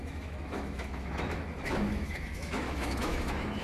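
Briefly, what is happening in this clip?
Hydraulic excavator demolishing a brick-and-concrete building: several heavy crashes of the wall breaking up and rubble coming down.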